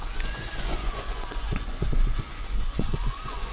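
Micro RC rock crawler driving over a rocky course: a scatter of small clicks and knocks from its tyres and chassis on the rocks, with a faint electric motor whine that rises and falls as the throttle is worked.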